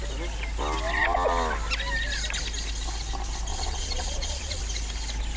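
Spotted hyena giving one short whining call with a wavering pitch about half a second in, over a faint background of insects chirping.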